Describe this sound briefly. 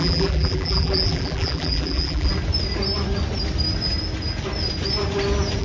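Freight train boxcars rolling past close by: a steady low rumble of steel wheels on rail with scattered clicks, and a thin, wavering high-pitched whine running through it.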